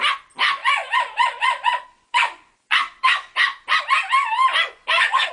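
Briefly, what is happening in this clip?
Shiba Inus barking and yipping in play, in rapid clusters of short high-pitched barks.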